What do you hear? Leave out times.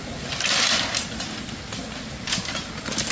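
Scattered faint clicks and rustling.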